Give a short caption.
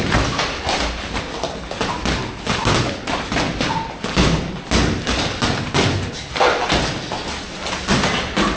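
Boxing gloves thudding against gloves, headgear and a chest protector during sparring: irregular punches and flurries of thuds.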